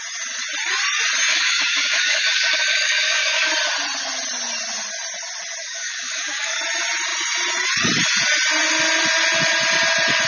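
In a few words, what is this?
electric drill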